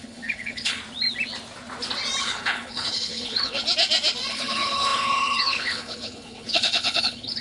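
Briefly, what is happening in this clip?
Farmyard animals calling: goats bleating and chickens clucking.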